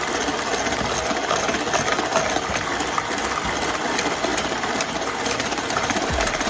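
Electric hand mixer running steadily, its beaters whipping instant pudding and milk in a plastic bowl as the mixture thickens.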